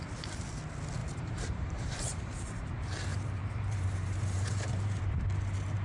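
Mini RC rock crawler driving over rocks: a low, steady hum from its small brushed electric motor, growing stronger partway through as it climbs, with faint ticks and scrapes from the tyres and a sharp knock about five seconds in.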